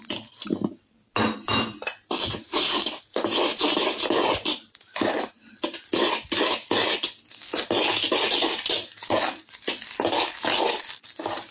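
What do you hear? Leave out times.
Steel spoon stirring and scraping thick flour batter around a metal bowl in repeated short strokes, with a few sharp clinks of the spoon against the bowl.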